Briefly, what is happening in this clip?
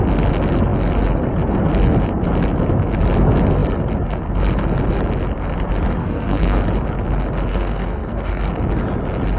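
Wind rushing over the microphone during a bicycle ride, a steady noise that swells and fades.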